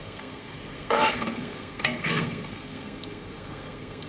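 Tomato sauce simmering and sizzling in a hot cast-iron skillet, with metal tongs scraping through the pan and against the plate, loudest twice, about one and two seconds in, then a few light clicks.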